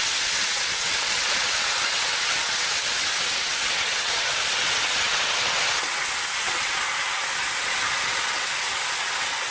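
Food sizzling loudly in hot oil in a cooking pan, a dense steady hiss that eases slightly about five and a half seconds in.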